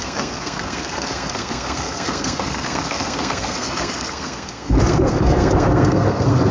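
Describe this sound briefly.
Monsoon rain falling steadily.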